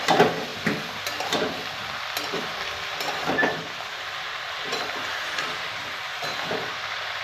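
Chopped vegetables sizzling in a kadai over a high gas flame as a spatula stirs them, with scattered clicks and scrapes of the spatula against the pan.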